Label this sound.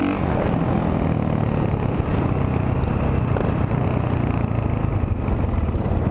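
motorcycle engine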